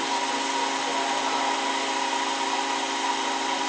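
A steady machine hum from a running motor: several fixed tones over an even hiss, unchanging throughout.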